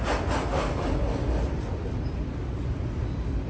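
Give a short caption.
Double-stack intermodal freight cars rolling past: a steady low rumble.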